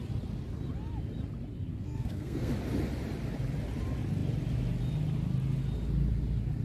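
Small waves washing up a sandy shore, one wash swelling about two seconds in, over a steady low engine hum from a boat out on the bay.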